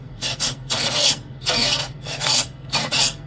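RC boat steering servo whirring in about seven short bursts, each rising and falling in pitch, as it swings the rudder linkage back and forth; a steady low hum sits underneath.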